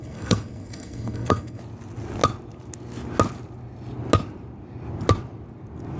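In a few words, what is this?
axe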